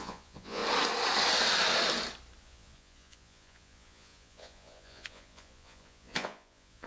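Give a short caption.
A hard plastic pistol case dragged across a wooden floor: a few light knocks.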